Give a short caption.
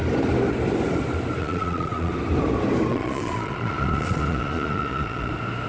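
R179 New York subway train pulling into a station: steady rumble of wheels on rails, with high squealing tones.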